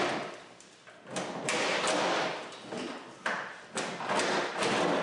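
Parts being pulled out of a Yugo's engine bay by hand: a run of sudden thumps, each followed by scraping and rustling.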